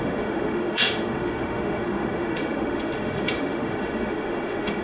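Small plastic and metal parts of a diecast model car clicking and clinking as the body is pried off the chassis. One sharp snap about a second in, then a few lighter clicks, over a steady low hum.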